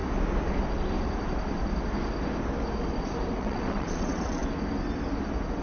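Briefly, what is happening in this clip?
An insect trilling steadily in a fast, high, pulsed note with brief breaks.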